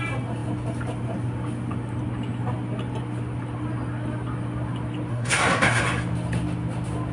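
Close-up eating sounds: soft chewing and small mouth clicks while fish is picked apart by hand, with one louder rustling scrape about five and a half seconds in, over a steady low hum.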